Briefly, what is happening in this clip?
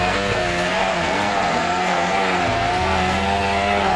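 Two-stroke chainsaw running at high revs with its bar ripping lengthwise through a coconut trunk. The engine pitch wavers up and down as it loads in the cut.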